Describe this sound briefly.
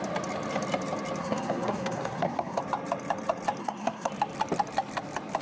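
Eggs being beaten in a steel mug, the utensil clinking against the metal.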